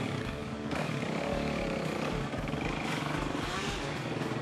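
Dirt bike engine revving, its pitch rising and falling with the throttle.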